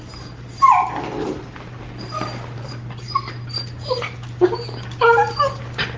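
Dachshund yipping and whining while mouthing a person's hand in play, with a sharp falling yelp about half a second in and a run of short whines and grumbles near the end.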